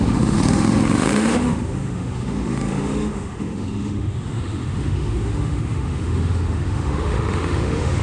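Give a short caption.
Motorcycles accelerating one after another as they ride off a ferry, their engine notes rising as they pull away, over a steady low rumble.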